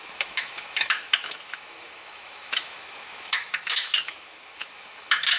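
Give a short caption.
Wrench work on a Toyota 22RE's distributor hold-down bolt and the distributor being pulled.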